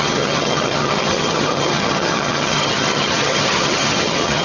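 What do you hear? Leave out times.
Steady jet engine noise of a Tu-154B-2 airliner's three Kuznetsov NK-8-2U turbofans, heard from the ground as it flies low: a continuous rushing sound with thin steady whines on top.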